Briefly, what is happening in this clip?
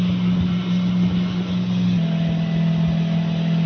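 Mercury outboard motor running steadily at speed while towing a banana boat.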